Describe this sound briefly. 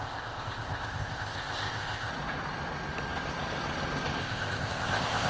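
Diesel locomotive approaching and passing at speed.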